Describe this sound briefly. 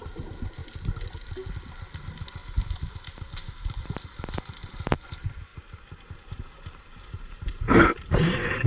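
Water sloshing and knocking against a diver's camera, heard as a low rumble.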